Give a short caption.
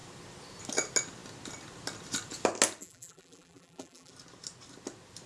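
Irregular small metallic clicks and taps from the parts of a Kodak Retina IIIc camera's film-advance rack and gear being handled and worked by hand.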